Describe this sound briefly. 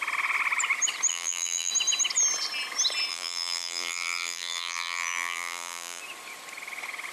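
Frogs calling in a chorus.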